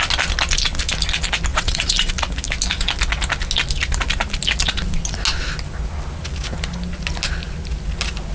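A quick, irregular run of light clicks and taps, thinning out about two-thirds of the way through, over a low steady hum.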